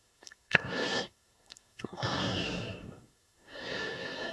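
A person breathing: three quiet breaths about a second and a half apart, with a sharp click just before the first.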